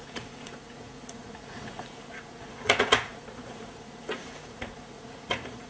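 Small, faint clicks and taps of a plastic wiring-harness connector and a crimped pin terminal being handled, as the terminal is pushed into the connector housing; a quick cluster of louder clicks about two and a half seconds in, with single ticks scattered around it.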